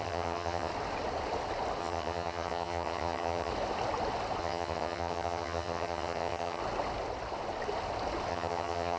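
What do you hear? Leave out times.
Shallow mountain creek running over rocks.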